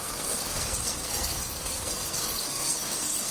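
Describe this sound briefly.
Front-end loader driving up with its engine running, over steady high-pitched squealing and squeaking.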